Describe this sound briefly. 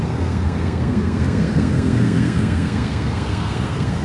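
City road traffic: engines running low and steady.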